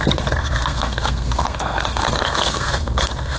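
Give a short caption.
Crinkling, rustling handling noise from a hand-held phone rubbing against fingers and a sleeve.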